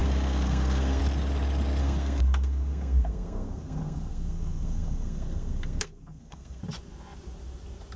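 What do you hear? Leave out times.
A Nissan 90 hp four-stroke outboard running with a steady low drone.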